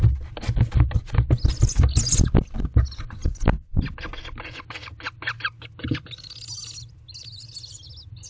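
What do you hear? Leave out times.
Barn owls and their owlets flapping and shuffling in a nest box.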